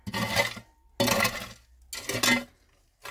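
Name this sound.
clattering objects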